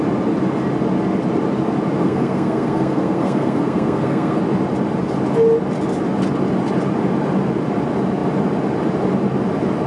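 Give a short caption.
Semi truck cruising on the highway, heard from the cab: a steady drone of diesel engine and road noise with a constant low hum.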